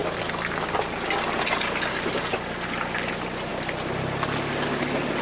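Ford Bronco's engine running steadily while the truck crawls along an off-road trail, with scattered clicks and knocks throughout; the engine note rises slightly about three and a half seconds in.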